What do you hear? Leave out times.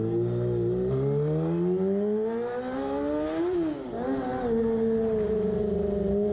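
Kawasaki Ninja ZX-25R's 250 cc inline-four engine running through a loud Austin Racing aftermarket exhaust while the bike is ridden, heard from the rider's seat.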